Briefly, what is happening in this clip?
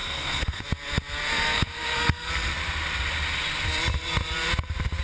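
Rotax 125 two-stroke kart engine at racing speed, revving up through the gears and dropping off again several times as the kart goes round the track. Its pitch rises and falls in long sweeps, broken now and then by brief sharp dips.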